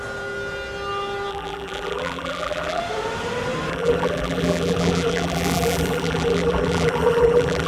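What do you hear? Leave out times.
Electric train pulling away.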